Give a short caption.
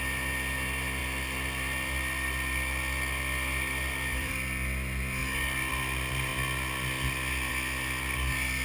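Small boat's outboard motor running steadily as the boat cruises, heard from on board.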